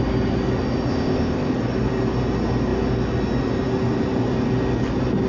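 Steady mechanical hum made of several constant low tones over a faint hiss, with a brief click and a small knock near the end.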